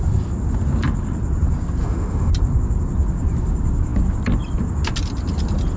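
A steady high-pitched buzz over a low rumble of wind and water, with a few sharp knocks from handling on the boat, the loudest about four seconds in.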